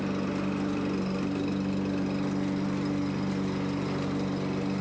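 Toro walk-behind lawn mower's gas engine running steadily at an even speed.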